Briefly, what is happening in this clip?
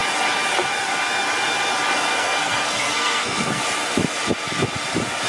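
Hand-held hair dryer running steadily on its high setting: a rush of air with a steady whine.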